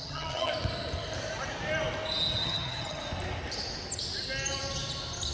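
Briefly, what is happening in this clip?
Basketball dribbled on a hardwood gym floor, with sneakers squeaking and players shouting, echoing in a large gym.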